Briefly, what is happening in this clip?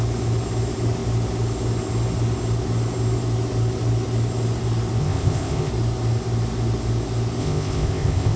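Speed boat's engines running steadily at speed, a loud, unchanging drone with a strong low hum.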